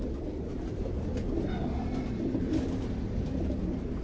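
Many racing pigeons cooing at once in their loft, a steady low murmur of overlapping coos.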